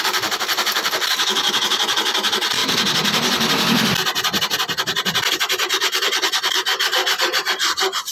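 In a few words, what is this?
hand saw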